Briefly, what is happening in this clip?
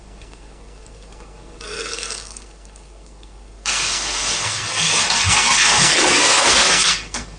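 Household handling sounds of rubbish going into a plastic-lined pedal bin: a series of knocks and clatters as plant pots and cuttings are tipped off a wooden board.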